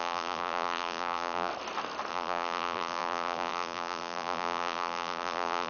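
Steady rustling and swishing of tall grass and undergrowth brushed by someone walking through it, with a sharp click about three seconds in.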